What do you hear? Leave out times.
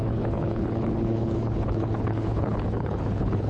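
Motorcycle engine running at a steady road speed with wind buffeting the microphone, the wind noise swelling and easing several times.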